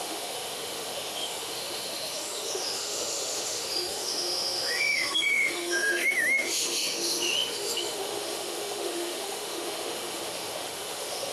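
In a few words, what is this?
songbird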